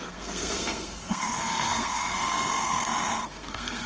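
Distant quad bike engine holding steady revs for about two seconds in the middle, a faint even buzz that starts and stops cleanly.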